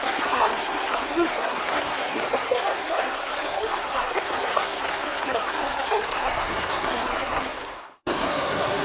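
River water flowing over a shallow rocky riffle, a steady rushing hiss. It fades out and cuts off shortly before the end, then a similar outdoor ambience resumes.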